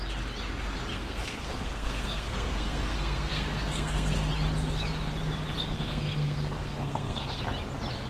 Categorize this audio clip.
Soundscapes > Urban